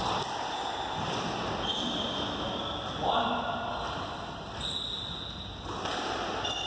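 Squash ball being struck and bouncing off the court walls and floor during play, with an echo in the hall.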